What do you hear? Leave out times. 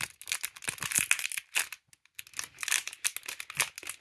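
A One Piece card game booster pack's wrapper being torn open and crinkled: a dense run of crackles.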